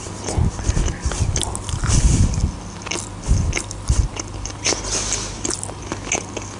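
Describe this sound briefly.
Close-miked chewing of a mouthful of burger, with many short, sharp wet clicks and smacks from the mouth.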